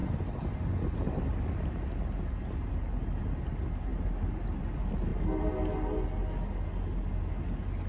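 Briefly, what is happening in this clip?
MBTA commuter train rumbling steadily across a steel truss railroad bridge.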